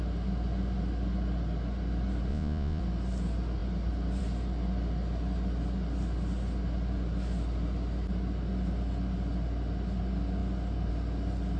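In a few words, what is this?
rumble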